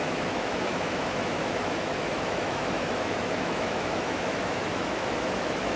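Steady, even city street background noise, an unbroken rushing hum with no distinct events.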